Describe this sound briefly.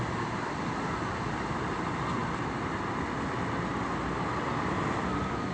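A large coach bus's diesel engine running steadily as the bus pulls slowly away and turns, with road and traffic noise.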